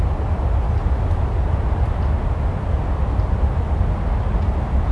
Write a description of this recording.
Birds singing, In the woods, Wind and waves, Zoom H2n MS +XY